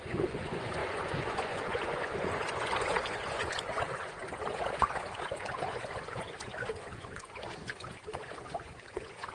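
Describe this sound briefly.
Sea water lapping and splashing close up at the water's surface: an uneven run of many small splashes from swimming in the sea.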